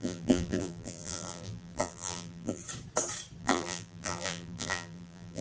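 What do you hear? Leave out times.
A utensil scraping and clinking against a stainless steel mixing bowl as thick rhubarb filling is scraped out: faint, irregular clicks and scrapes, some with a short metallic ring.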